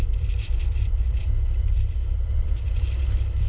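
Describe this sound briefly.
Car driving along a paved street, heard as a loud, steady low rumble of road and driving noise on a car-mounted action camera.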